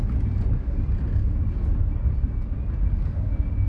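Indian Pacific passenger train running, heard inside a sleeper car's corridor as a loud, steady low rumble. A faint, thin high tone comes in about halfway through.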